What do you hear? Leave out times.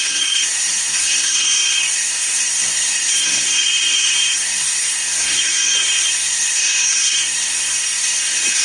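Strong electric manicure drill running with a conical bit against the cuticle.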